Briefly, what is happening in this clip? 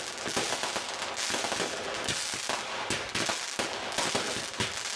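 Fireworks going off.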